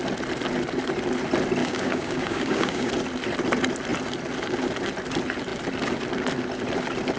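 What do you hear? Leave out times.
Footsteps crunching on a gravel trail while walking, with many small scattered crunches over a steady low hum.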